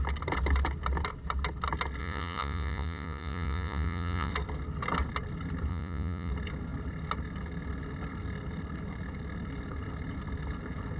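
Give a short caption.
Muffled rumble and rattle of a moving bicycle, picked up through the case of a handlebar-mounted action camera.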